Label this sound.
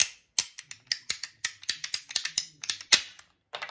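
pipe cutter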